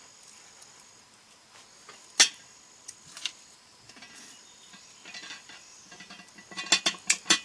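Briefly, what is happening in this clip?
Utensils clinking and knocking against cookware now and then.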